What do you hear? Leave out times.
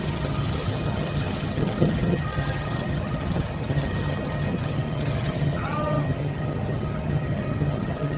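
Jet aircraft running on the ground: a steady high whine over a low rumble.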